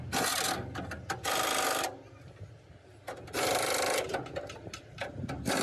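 A power tool run in five short bursts of rapid mechanical rattling, each about half a second long.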